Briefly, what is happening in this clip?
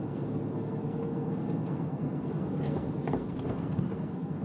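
Medium-size diesel route bus heard from inside the cabin while driving: a steady engine hum with road noise and a few short rattles.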